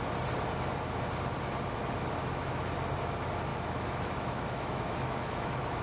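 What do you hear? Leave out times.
John Deere tractors running while a Brent 1082 grain cart's auger unloads wheat into grain wagons: a steady machinery drone.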